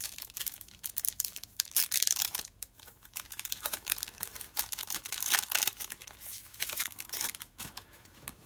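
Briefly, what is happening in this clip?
A foil hockey-card pack wrapper being torn open and crinkled by hand.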